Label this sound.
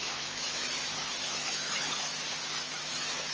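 hiss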